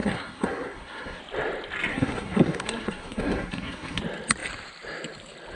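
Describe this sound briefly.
Footsteps sloshing and squelching through wet, muddy ground in an irregular tread.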